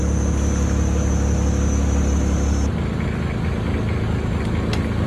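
A boat's engine running steadily, heard from on board, with a deep drone. About two and a half seconds in, the recording cuts and the engine sound continues less deep.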